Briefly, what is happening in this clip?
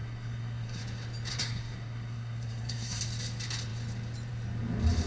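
Tow truck engine idling with a steady low hum, while metal clinks and rattles come and go.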